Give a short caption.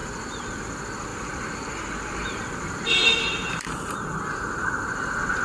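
A WAP-1 electric locomotive hauling a passenger train approaches.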